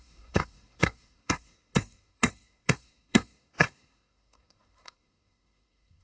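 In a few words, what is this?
hand tool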